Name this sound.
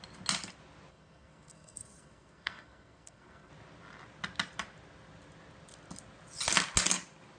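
handcuffs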